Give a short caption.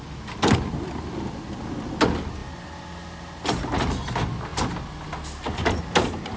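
Automated garbage trucks picking up wheeled trash carts.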